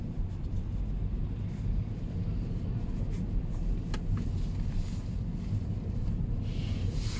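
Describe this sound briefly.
Steady low rumble of a road vehicle driving, heard from inside its cabin, with a few brief hissing rushes.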